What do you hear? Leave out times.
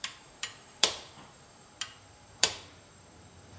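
An electric machine in a metalworking shop runs steadily with a hum and hiss.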